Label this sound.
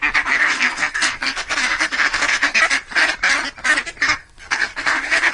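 duck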